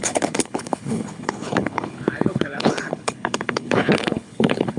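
Close handling noise from a camera being fitted back onto a rifle scope: a rapid, irregular run of scrapes, clicks and rustles right against the microphone.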